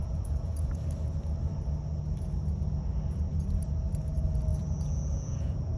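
Steady high-pitched insect chorus of crickets trilling, over a low steady rumble.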